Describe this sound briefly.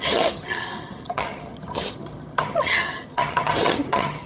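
Food being handled at a kitchen counter: an irregular series of short scraping and rubbing sounds, some with a brief squeak, in quick clusters with pauses between.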